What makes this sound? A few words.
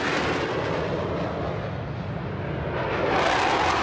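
jet aircraft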